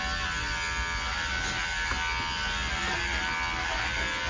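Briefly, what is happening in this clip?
Electric dog grooming clippers running with a steady buzzing hum as they are worked over a Scottish Terrier's body coat.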